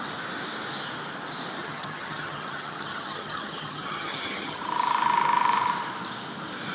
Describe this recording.
Vassar Farm, mild winter day after fresh snow, snowshoeing through woods: woodpecker, dripping snowmelt from trees, distant birds, cars